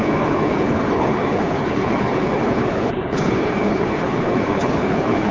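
Copper foil coating machine running: a steady mechanical hum and hiss with a faint high whine held throughout, as copper foil feeds over its rollers.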